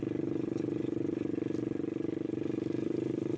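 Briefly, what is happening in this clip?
Small ATV engine running on a steady throttle, its pitch dipping briefly a few times as the throttle eases and picks up again.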